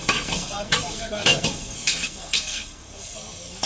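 Metal ladle clanking and scraping against a steel wok as noodles are stir-fried over high heat, with a steady frying sizzle underneath. The strikes come irregularly, a few a second, some leaving a brief metallic ring.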